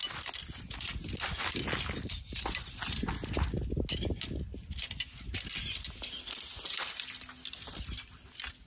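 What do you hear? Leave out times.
Shock-corded tent pole sections clicking and knocking against each other and their pivot hardware as they are handled and fitted together, in irregular sharp ticks.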